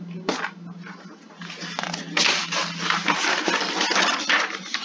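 A dense run of crackling, rustling and sharp clicks close to the microphone, starting about two seconds in, over a low steady hum.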